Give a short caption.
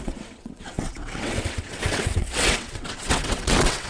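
Cardboard shipping box being opened by hand.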